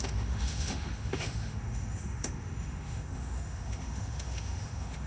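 Light clicks and handling noise over a steady low rumble as a greased polyurethane sway bar bushing is pushed onto the bar by hand, with one sharper click about two and a half seconds in.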